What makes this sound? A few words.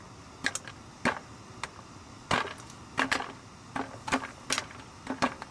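mess tin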